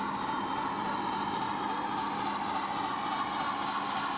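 HO-scale Milwaukee Road 10-wheeler steam locomotive model (Bachmann Spectrum with a Tsunami sound decoder) running past with its freight cars: a steady running noise with a constant low hum underneath.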